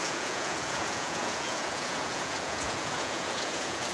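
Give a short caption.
Heavy typhoon rain pouring steadily, driven by strong wind.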